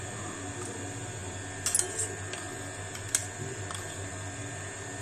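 A few light clicks and taps over a steady low room hum: a small cluster about one and a half seconds in, then a single sharper click about a second and a half later.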